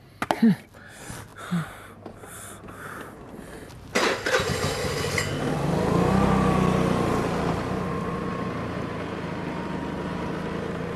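Motor scooter engine coming in suddenly about four seconds in, rising in pitch as the scooter pulls away, then running steadily.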